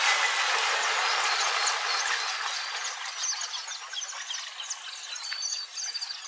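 Many small birds chirping over a loud rushing noise. The noise swells up at the start and fades gradually over several seconds.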